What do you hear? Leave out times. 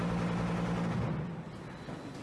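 Concrete paver-stacking gripper robot and its production line running.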